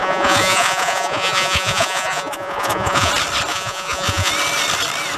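Ryobi cordless drill spinning a diamond-toothed reaming bit, grinding into the concrete of post-tension tendon pockets with a steady motor whine under gritty scraping, briefly easing about one and a half seconds in. It is reaming each pocket flush with the slab edge to clean it before the plug is set.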